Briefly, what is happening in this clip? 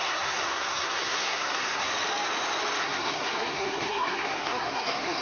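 Mine-train roller coaster running along its track through an enclosed cave: a loud, steady rush and rumble of the wheels on the rails, with riders' voices faintly heard in it.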